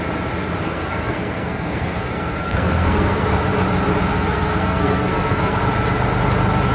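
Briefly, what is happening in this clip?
Interior sound of a Solaris Urbino 12 IV city bus: the engine rumbles at a standstill.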